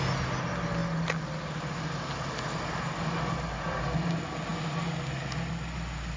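1970 Plymouth Cuda's 440 Six Pack V8, with three two-barrel carburettors and dual exhaust, running with a steady low rumble as the car rolls slowly up close.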